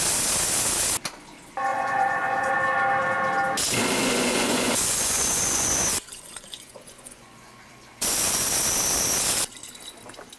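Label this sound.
faucet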